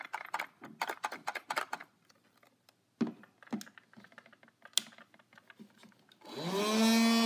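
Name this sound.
vacuum cleaner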